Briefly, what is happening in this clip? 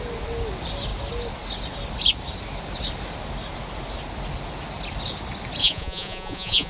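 Wild birds calling: many short, sharp high chirps scattered throughout.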